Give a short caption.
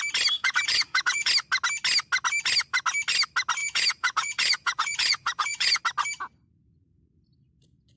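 Grey francolin calling: two long bouts of short notes in quick succession.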